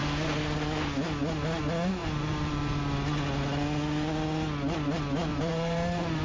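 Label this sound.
dirt bike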